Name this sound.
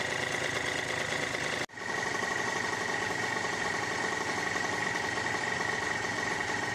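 motorcycle engine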